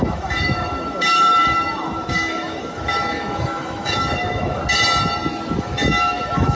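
Church bells ringing, an irregular series of strokes about once a second whose tones ring on and overlap.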